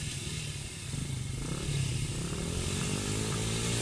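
Small pit bike engines idling, with one engine revved up in a slow rising climb from about one and a half seconds in, then held.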